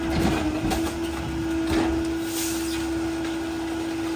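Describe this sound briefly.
Garbage truck's diesel engine revving up for the rear-loader packer, holding a steady high pitch while the split packer's hydraulics cycle.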